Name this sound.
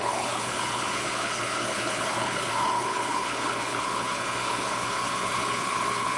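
milling machine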